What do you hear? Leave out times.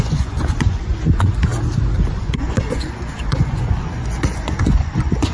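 A basketball bouncing on a hard outdoor court as a player dribbles, the bounces coming at an uneven pace.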